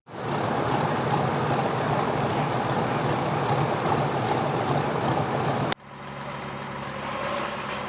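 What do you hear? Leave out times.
Military cargo truck's diesel engine running loud and close.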